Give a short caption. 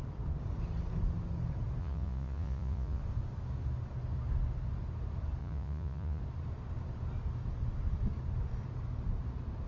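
A steady low rumble.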